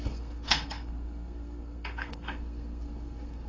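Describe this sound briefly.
A few light clicks and taps as a cat paws at a metal bolt standing in a wooden cat-tower panel.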